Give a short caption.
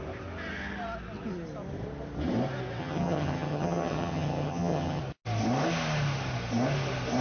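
Hillclimb race car engine at full throttle.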